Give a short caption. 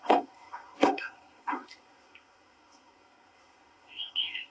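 Kitchen knife chopping through a green pepper onto a banana leaf over a wooden bench.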